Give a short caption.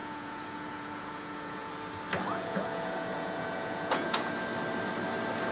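Desktop printer running as it prints a page: a steady whir.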